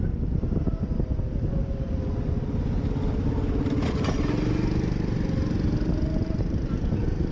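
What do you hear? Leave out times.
Wind noise on the microphone of a moving BMW C-Evolution electric scooter.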